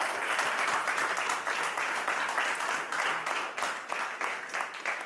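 Audience applauding, many hands clapping in a dense patter that eases slightly near the end.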